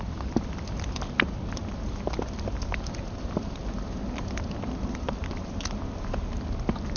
Court-St.-Étienne, Belgique - Snow is melting
On this very small road, snow is melting everywhere.